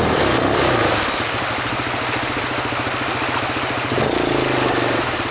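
Quad bike (ATV) engine running at low speed, getting louder for about a second near the start and again about four seconds in.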